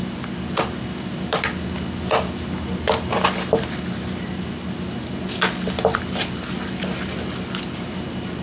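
Hands kneading and stretching clear slime mixed with eyeshadow, with sharp, irregular clicking pops as trapped air pockets burst: about a dozen in all, several close together in the first four seconds and a few more about midway.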